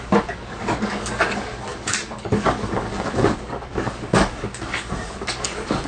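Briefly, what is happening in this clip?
Cardboard box of a dust collection hose being opened and handled: scattered knocks and scrapes.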